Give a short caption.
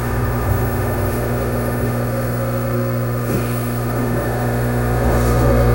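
Aquarium equipment humming steadily, an even electrical drone with several steady tones.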